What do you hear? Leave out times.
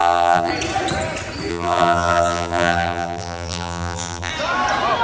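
Basketball game play on a gym's hardwood court: the ball bouncing and sneakers giving short, repeated squeaks, echoing in the large hall.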